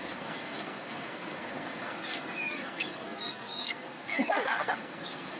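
Gulls calling: several thin, high cries, then a burst of loud squawks about four seconds in, over a steady wash of surf.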